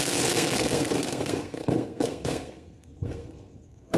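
Aerial fireworks bursting: a crackling hiss that fades over about two seconds, with a few separate pops in it, then a sharp bang about four seconds in followed by another crackling hiss.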